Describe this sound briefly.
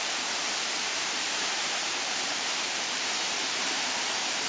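Waterfall and the stream cascading over rocks below it: a loud, steady rush of falling water.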